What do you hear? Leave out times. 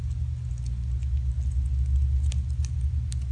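Dwarf hamster nibbling a seed in paper bedding: scattered small clicks and crackles.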